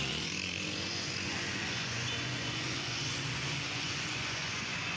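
Road traffic with motorcycles passing close by, their small engines running with a steady hum that fades about four seconds in, over the constant noise of traffic.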